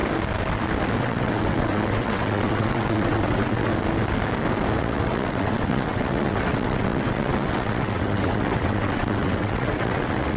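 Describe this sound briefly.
Electric motor and propeller of a FlyZone Cessna 182 radio-controlled model plane in flight, heard from a camera on board under steady wind rush, with a low hum that wavers a little in pitch.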